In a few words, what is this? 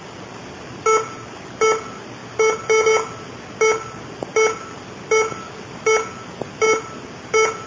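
laptop beep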